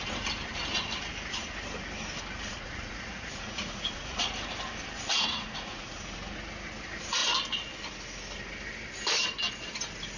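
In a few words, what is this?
drilling rig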